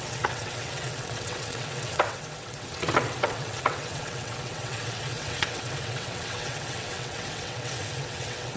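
Ground beef and chopped onion and peppers sizzling steadily in a hot frying pan, with a few short clicks and knocks as a plastic slotted spatula is picked up and pushed through the meat.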